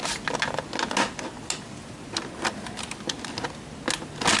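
Irregular clicks and taps of a Sony Video Walkman's plastic housing being handled and pried apart as the top section is worked loose, with a couple of louder snaps near the end.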